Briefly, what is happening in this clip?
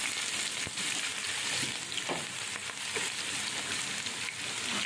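Chopped onions sizzling steadily in hot oil in a nonstick wok.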